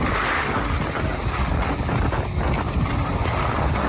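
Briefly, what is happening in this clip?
Wind buffeting a microphone carried by a skier going downhill: a steady low rumble.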